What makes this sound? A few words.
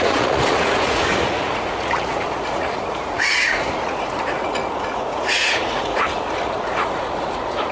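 bird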